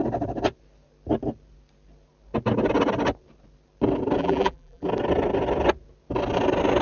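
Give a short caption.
Graphite pencil shading on toned drawing paper.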